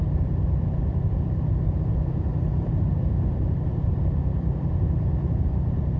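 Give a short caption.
Steady in-cab drone of a truck's engine with road noise while cruising at highway speed on wet pavement, unchanging throughout.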